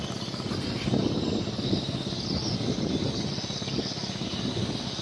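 Steady outdoor ambience: a continuous high chirring over a low rumble, with no distinct events.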